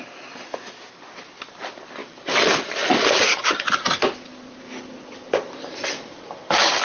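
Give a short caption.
Cardboard lens box and paper packing handled with scattered rustles and light taps.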